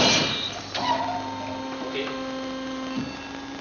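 Leg-strength test rig in a sports lab worked by a rider pushing with both legs. It gives a short loud rush of noise as the push starts, then a steady electric machine hum for about two seconds that cuts off near the end.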